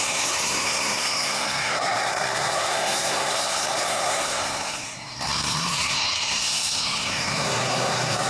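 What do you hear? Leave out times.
John Deere 4755 tractor's six-cylinder turbo diesel engine running under load while pulling a five-furrow Lemken Juwel 8 plough.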